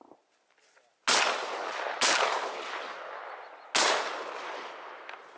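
Shotgun fired three times at flying ducks. The first two shots come about a second apart and the third about a second and a half later, each followed by a long rolling echo.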